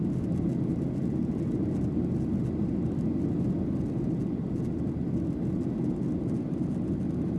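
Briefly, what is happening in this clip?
Steady low rumble inside the cabin of a Boeing 737-800, the noise of its CFM56 turbofan engines, unchanging throughout.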